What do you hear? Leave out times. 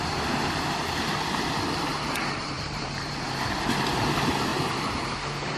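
A motor running steadily with a low hum, under a steady wash of outdoor noise.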